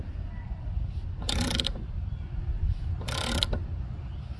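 Socket ratchet clicking in short bursts, twice about two seconds apart, as it turns a gear puller's forcing screw against a rust-seized mower blade adapter.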